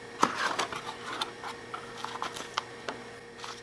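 Small cardboard product box being handled and opened: an irregular run of sharp clicks, scrapes and crinkles from the cardboard flaps and the plastic packaging inside.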